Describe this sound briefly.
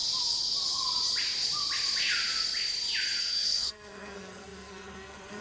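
Tropical rainforest insect chorus.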